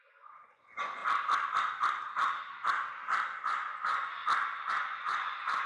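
Model steam locomotive's onboard sound system chuffing in a steady rhythm of about three beats a second, over a steady running hum. The chuffing starts just over half a second in.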